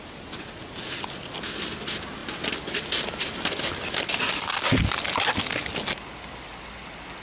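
A dog's paws crunching through crusted snow, the steps growing louder as it comes close, loudest with a low thump about five seconds in, then stopping suddenly.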